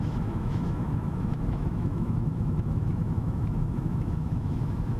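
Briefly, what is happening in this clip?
Steady low road and engine noise inside the cabin of a moving car.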